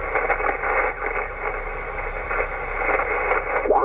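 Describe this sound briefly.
2 m SSB transceiver's receiver audio while the tuning dial is turned across the band: steady band hiss cut off sharply above the sideband filter.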